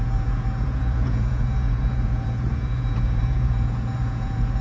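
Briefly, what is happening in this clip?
Steady low hum of the Jeep Grand Cherokee's 5.7 L Hemi V8 idling, heard from inside the cabin.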